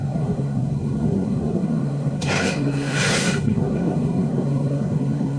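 Domestic cat purring loudly and steadily, a deep continuous rumble of a contented, relaxed cat. Two brief soft hissing noises come about two and a half seconds in.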